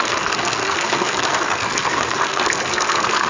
Soundscapes > Nature
Snow melt streamlet entering beaver pond, Beaver Flats Recreation Area, west of Bragg Creek Alberta. April 4, 2025. 1150 MDT.
Recorded April 4, 2025 1150 MDT at Beaver Flats Ponds west of Bragg Creek Alberta. Small snow melt trickle entering beaver pond. 15° C, sunny, low winds. Recorded with Rode NTG5 supercardoid shotgun microphone in Movo blimp on pole, deadcat wind protection. Mono. Low cut 100 Hz, normalization, content cuts, and fades in/out in Izotope RX10. Thankyou!
gurgle, stream, brook, babbling, trickle